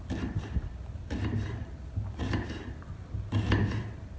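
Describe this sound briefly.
Kitchen knife slicing an onion on a ceramic plate.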